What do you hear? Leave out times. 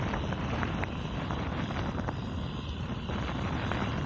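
Wind buffeting the microphone over the steady running of a distant Kubota M6040SU tractor's diesel engine as it works through a flooded, muddy field.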